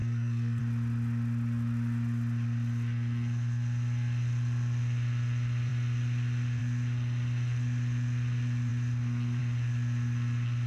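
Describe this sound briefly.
Electric motor and propeller of an Art-Tech Wingtiger RC trainer plane, heard close up from a camera on the wing. The plane is in flight, and the drone holds a steady pitch with only slight wavering.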